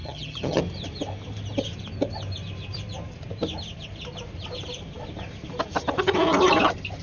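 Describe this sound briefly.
Sindhi Aseel rooster clucking while pecking at feed on a concrete floor, with sharp pecking taps and a busy run of short high chirps.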